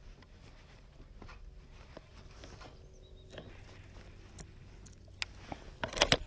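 Handling noise on a fishing kayak: small scattered clicks and knocks, with a short cluster of sharp, louder knocks about six seconds in.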